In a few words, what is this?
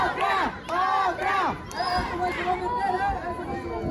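crowd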